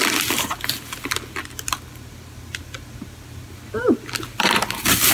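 Plastic shopping bag and food packaging rustling and crinkling as they are handled, with scattered light clicks and taps. The loudest crinkling comes near the end.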